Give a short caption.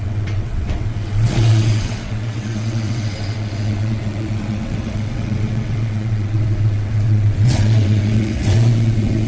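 Fox-body Ford Mustang's engine running as the car pulls out of its parking spot and drives away, with a few brief rises in engine speed.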